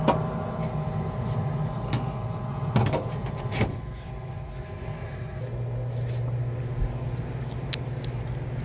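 Ducane gas furnace running with a steady low hum, the burner freshly relit, while its sheet-metal front access panel is handled and pushed back into place, giving a few short knocks and clicks about a half, three and four seconds in.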